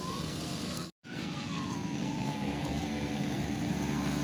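Ambulance siren wailing, its pitch slowly rising and falling, over the steady running of quad-bike (ATV) engines that grow louder near the end as one approaches. The audio cuts out for a moment about a second in.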